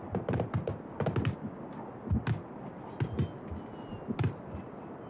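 Fireworks going off: irregular sharp pops and bangs, some coming in quick clusters of two or three.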